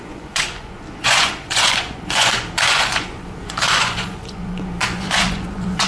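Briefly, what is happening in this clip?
Small screws and metal fittings clicking and rattling in a plastic compartment organizer box as a gloved hand rummages through them: about a dozen short, sharp, irregular clicks.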